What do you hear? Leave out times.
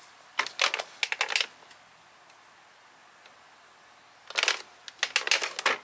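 Several short bursts of light clicking and tapping, five clusters with pauses between them, as a smartphone is set down on a wooden surface and a bare foot steps onto a glass smart bathroom scale.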